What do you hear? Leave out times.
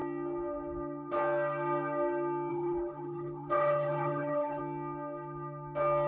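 A church bell tolling before a service.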